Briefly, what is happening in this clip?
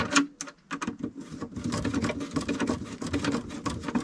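Hands working wires and cables into an EcoFlow Power Kit distribution panel: irregular small plastic clicks and taps from the terminal clamps and connectors, with the rustle and rub of cables being handled.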